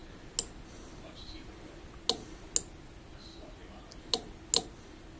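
Relay switching with short sharp clicks: five in all, the last four in two pairs about half a second apart, as it pulls in and drops out.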